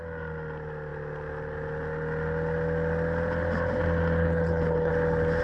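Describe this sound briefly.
Radio-controlled model airplane's motor and propeller, heard from a camera on the plane.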